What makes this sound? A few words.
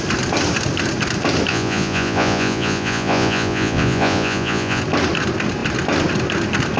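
bag making machine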